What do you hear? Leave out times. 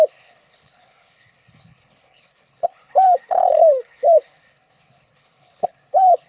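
Spotted dove cooing.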